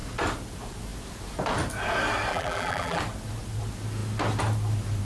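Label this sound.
body slaps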